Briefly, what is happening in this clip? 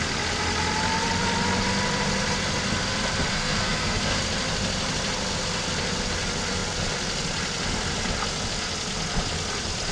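VAZ-2109 engine running, heard close up from under the hood.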